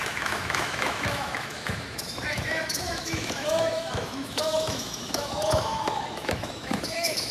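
A basketball bouncing and dribbling on an indoor court, with repeated sharp impacts throughout, amid players' and spectators' voices echoing in a large gym.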